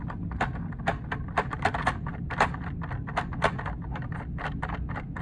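Quick, irregular clicking and ticking of hard plastic as the Vernier fastener bolt's star knob is turned by hand and tightened down on the force sensor and cart, several clicks a second.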